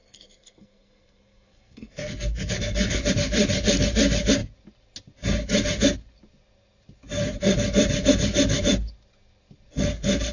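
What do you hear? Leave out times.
Backsaw cutting into a beech plane body in several runs of back-and-forth strokes, with short pauses between the runs.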